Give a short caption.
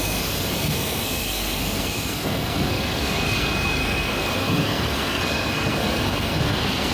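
Steady machinery noise of a PVC-coating steel pipe production line running, an even hum and hiss with faint thin high whines over it.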